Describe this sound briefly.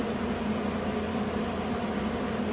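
A steady low mechanical hum that holds even throughout.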